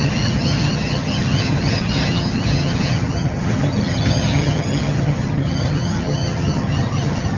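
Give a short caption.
Many birds chirping in quick, repeated high notes, over a steady low rumble.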